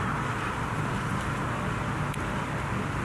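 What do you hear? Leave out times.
Steady outdoor background noise, a low hum like distant traffic, with a few faint clicks.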